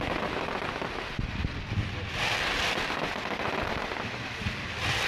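Fireworks crackling: a dense, rain-like patter of rapid pops from crackling stars, with a few low thuds early on and swells of hiss about two and a half seconds in and again near the end.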